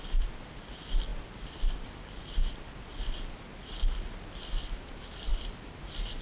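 Footsteps of a person walking on grass and dry leaves, about one step every three-quarters of a second. Each step is a low thud, picked up through the head-worn camera, with a short rustle of grass and leaves.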